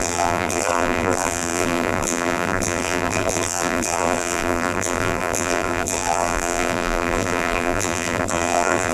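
Spatula scraping and knocking against a metal kadai as a thick rohu fish curry is stirred, in irregular strokes a second or so apart.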